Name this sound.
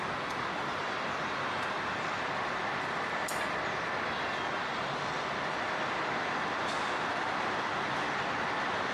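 concrete mixer truck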